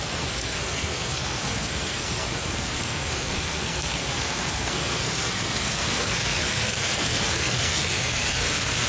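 Hail falling steadily on a concrete patio and doormat: a dense, even patter of many tiny impacts that grows a little louder in the second half.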